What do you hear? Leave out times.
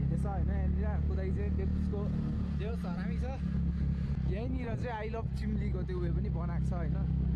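Motor scooter being ridden, its engine and a steady low wind rumble on the microphone running throughout, with people's voices over it almost all the way through.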